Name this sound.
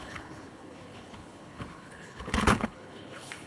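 knock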